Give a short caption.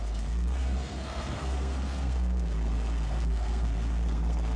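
Freshly rebuilt car engine pulling the car along, heard from inside the cabin.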